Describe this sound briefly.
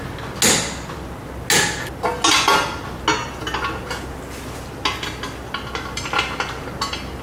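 Irregular metallic clinks, clicks and knocks of hand tools and steel parts being handled at a car's front wheel hub.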